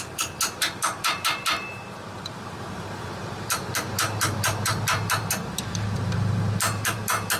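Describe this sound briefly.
Small hammer tapping a new rear main seal into the engine block of a 3.0 V6, partly through a wrench held against the seal.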